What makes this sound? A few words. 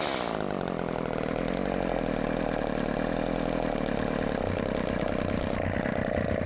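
chainsaw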